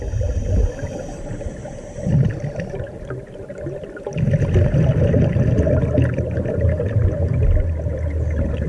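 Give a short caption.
Underwater sound picked up by a submerged camera: a muffled low rumble and water noise.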